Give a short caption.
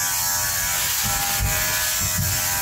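Electric dog clippers switched on and running steadily while clipping an Airedale's coat, with a few sharp knocks along the way.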